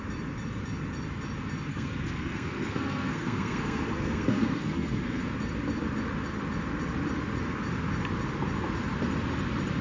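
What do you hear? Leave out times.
Loaded mineral hopper wagons of a freight train rolling slowly over the rails, a steady rumble of wheels on track.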